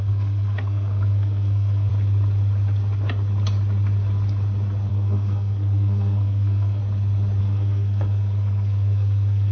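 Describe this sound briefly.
A loud, steady low electrical hum, with a few light clinks of chopsticks against a steel pot.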